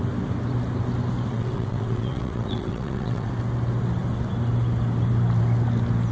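Steady motor drone from an unseen engine, a low even hum that swells slightly in the second half, with a few faint short high chirps over it.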